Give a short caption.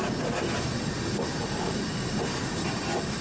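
Pencil sketching on paper, faint: a run of short scratchy strokes.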